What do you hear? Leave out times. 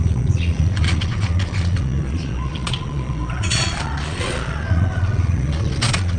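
Cat crunching dry kibble from a plastic tray: irregular small crisp clicks, over a steady low hum.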